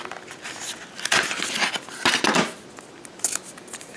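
Cardboard and plastic packaging handled as a smartphone is pushed out of its paperboard tray: a few short scraping rustles, the loudest about a second in and another about two and a half seconds in.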